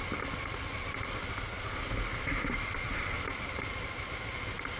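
Motorcycle engine running at low speed, a faint low rumble through the helmet-mounted camera, with scattered light clicks and knocks at irregular moments.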